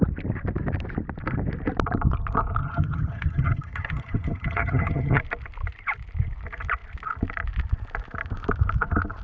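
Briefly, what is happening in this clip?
Water sloshing and splashing around a waterproof action camera at the sea surface, with a muffled underwater rumble and gurgle as it dips below the surface.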